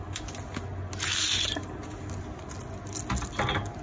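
Handling noise as a beaded necklace is laid out and measured: a few light clicks and a brief rustle about a second in, with more small clicks around three seconds in.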